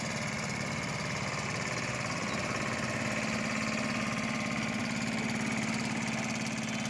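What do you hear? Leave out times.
Small ride-on tandem road roller's single-cylinder air-cooled diesel engine running steadily with a loud, even drone.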